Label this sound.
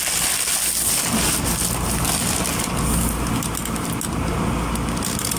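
plastic bag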